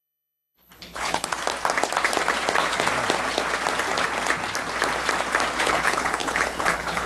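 Applause from a roomful of people, cutting in abruptly about half a second in and continuing steadily as a dense patter of many hands clapping.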